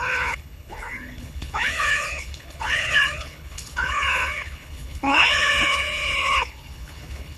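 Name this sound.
cat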